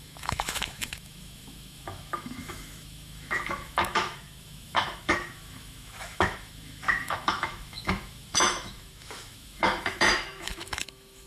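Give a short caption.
Metal clinks and knocks as the metal die mould of a hand-operated fridge magnet making press is slid and handled while the picture, metal shell and cardboard are loaded and pressed. The knocks come at irregular intervals.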